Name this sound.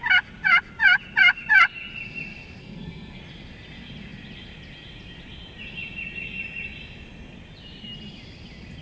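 wild turkey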